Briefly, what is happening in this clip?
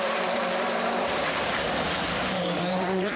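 Rally cars passing one after another at full throttle, about four in turn. Each engine climbs in pitch and drops sharply as the driver shifts or lifts, and each pass breaks off abruptly.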